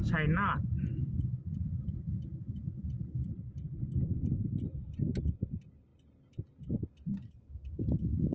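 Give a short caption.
Inside a moving car's cabin: a steady low rumble of engine and tyre noise.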